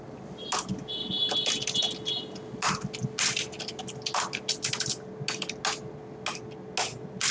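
Typing on a computer keyboard: irregular keystrokes starting about half a second in, some struck harder than others, over a faint steady hum.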